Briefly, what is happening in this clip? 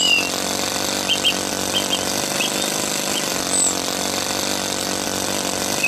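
Small electric motor of a homemade miniature chaff cutter running with a steady buzz, driving the cutter as it chops green grass. Birds chirp on and off throughout.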